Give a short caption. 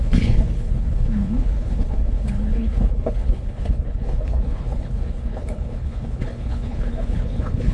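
SUV driving slowly over a rough gravel track, a steady low rumble of engine and tyres heard from inside the vehicle.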